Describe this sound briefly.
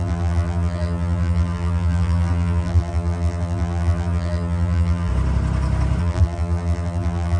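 Abra water taxi's inboard diesel engine running at a steady low drone while the boat crosses the creek.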